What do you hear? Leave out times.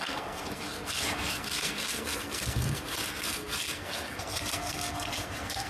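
Knife scraping the scales off a whole fish laid on a stone, in a run of quick, irregular rasping strokes.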